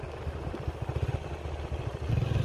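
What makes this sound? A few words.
motorcycle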